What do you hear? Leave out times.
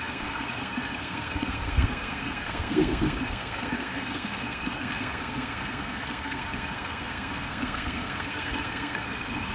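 Steady background hum of running machinery with a faint high whine.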